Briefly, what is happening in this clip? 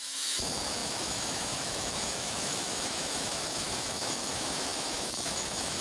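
Handheld angle grinder grinding the granite edge of a kitchen-sink cutout, its disc running steadily against the stone, broken by about a dozen brief gaps. The edge is being trimmed square so the sink can sit inside the opening.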